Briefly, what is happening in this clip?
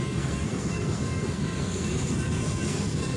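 A long freight train's cars rolling past at a level crossing.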